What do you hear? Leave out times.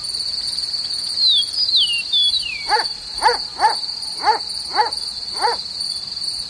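Steady high-pitched cricket trill, overlaid with short high chirps and squeaks.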